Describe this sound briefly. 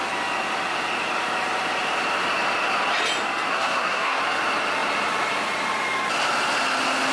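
Diesel locomotive running close by, a steady engine noise with high whining tones that drift slowly down in pitch.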